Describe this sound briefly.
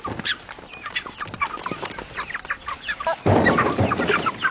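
A flock of six-week-old meat chickens (broilers) peeping and clucking without a break as they crowd the feeder.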